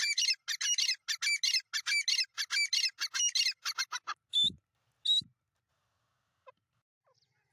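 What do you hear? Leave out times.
Grey francolin (teetar) calling.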